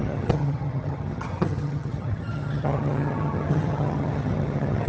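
Table tennis ball striking table and bats: four sharp, separate clicks over the steady noise of the hall, the first two the loudest.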